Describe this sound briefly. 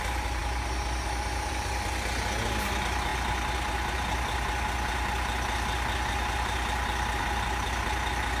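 Diesel engine of an NJ Transit coach bus idling steadily with a constant whine.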